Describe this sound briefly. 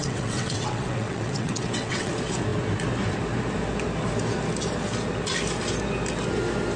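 A gloved hand presses fish into breadcrumbs in an aluminium foil pan, with the crumbs rustling and the foil pan crinkling and tapping.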